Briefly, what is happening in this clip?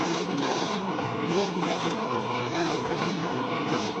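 Electric coconut grater running steadily.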